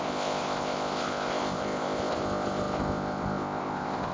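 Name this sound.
wind and jet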